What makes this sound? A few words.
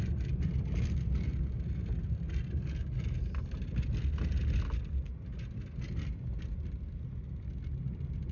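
vehicle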